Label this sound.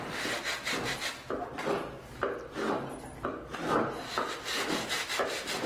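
woodworking tool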